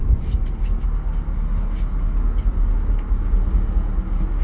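Steady low rumble aboard an offshore sport-fishing boat, with a few faint knocks.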